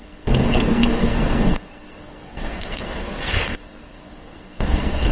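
Steel tweezers clicking and scraping against the parts of a Vacheron Constantin watch movement, picked up close. The sound comes in three bursts of about a second each, and each burst starts and stops abruptly.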